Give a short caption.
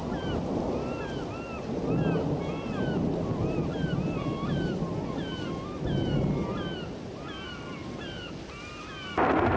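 Thunder rumbling through a rainstorm, rising and falling in rolls.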